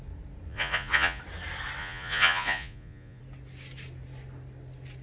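Small plywood offcuts clattering as they are handled and dropped onto a pile on a concrete floor: a few sharp wooden knocks about a second in, then a longer rattling clatter that stops about three seconds in. A steady low hum runs underneath.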